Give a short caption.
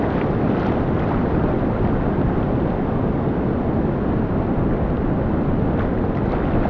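Steady rushing noise of wind and surf on an open beach, with wind buffeting the microphone.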